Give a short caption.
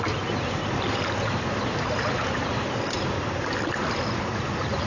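Splashing in shallow muddy water as hands grab at thrashing catfish.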